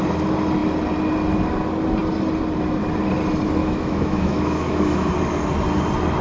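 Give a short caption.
Kubota compact track loader's diesel engine running under load as it pushes dirt, a steady hum whose pitch dips and recovers several times as the load changes.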